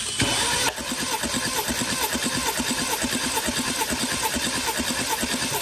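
BMW N20 2.0 L turbocharged four-cylinder being cranked over by its starter during a compression test, with an even, rhythmic chugging from the compression strokes that stops at the end. The cylinder under test, number 2, holds good compression, so the crank labours on its stroke.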